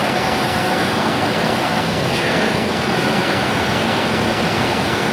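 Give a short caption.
A MultiCUT flatbed CNC cutting table running, giving a steady mechanical noise with a low hum as its cutting head travels across the sheet.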